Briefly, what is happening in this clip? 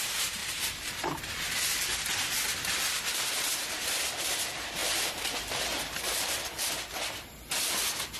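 Aluminium foil crinkling and crackling in quick, irregular bursts as it is pressed and crimped over the edges of a metal sheet pan.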